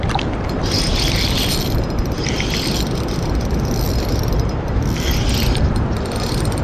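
Spinning reel being wound in, about four short bursts of whirring, ticking gear noise, over a steady low rumble of wind on the microphone.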